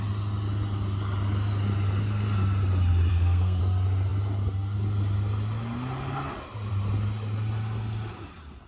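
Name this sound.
car engine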